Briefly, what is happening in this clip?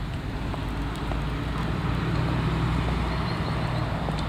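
Motor traffic.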